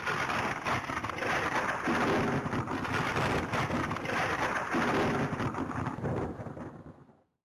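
Loud, continuous rushing noise with deep rumbling swells about one and a half and four and a half seconds in, fading away near the end.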